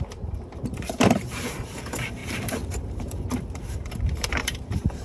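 Scattered clicks and clinks of hand tools and parts being handled in a car's engine bay, with one sharp knock about a second in.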